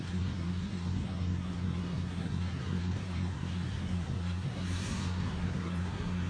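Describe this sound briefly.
Standing steam locomotive at rest, with a steady low mechanical hum and a fast, even throb throughout.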